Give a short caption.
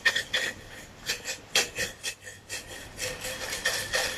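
Folded paper slips rattling inside a ceramic mug as it is shaken, a faint rapid clatter in several bouts.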